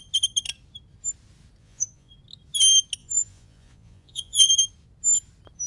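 Swivel office chair squeaking in short, high-pitched squeaks that come in clusters. There is a quick run of squeaks at the start, a longer squeak about three seconds in, and another burst just before five seconds, with single chirps between.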